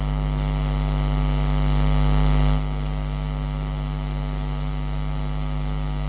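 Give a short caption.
Steady electrical mains hum, a low buzzing drone with many overtones, picked up on the camera feed's audio.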